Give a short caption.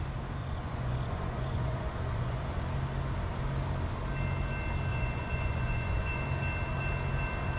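Approaching Norfolk Southern freight train led by SD60E diesel locomotives, their EMD two-stroke V16 engines running with a steady low drone that slowly grows louder.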